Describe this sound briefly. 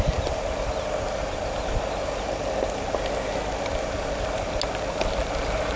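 Open-air field ambience.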